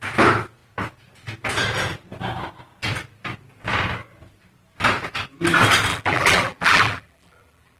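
Glass sliding door panels being pushed along their overhead track: a string of short sliding runs and bumps, the loudest just before it stops about seven seconds in.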